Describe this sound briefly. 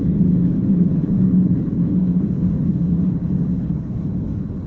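Car driving along, heard from inside the cabin.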